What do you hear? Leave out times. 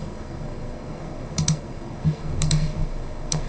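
About half a dozen faint, scattered clicks of a computer mouse, some in quick pairs, over near silence.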